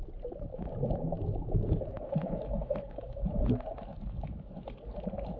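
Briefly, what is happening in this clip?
Underwater water noise, muffled and low. Water moving.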